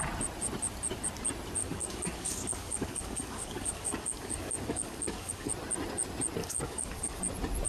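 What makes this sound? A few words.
horse hooves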